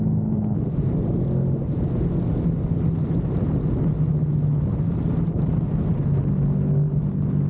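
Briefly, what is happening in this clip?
KTM 1290 Super Duke R's V-twin engine running hard at highway speed, with wind rushing past.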